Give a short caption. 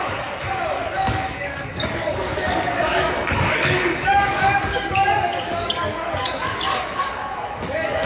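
Basketball game in a large gym: a basketball bouncing on the hardwood court with many short knocks, under indistinct shouts and chatter from players and spectators, echoing in the hall.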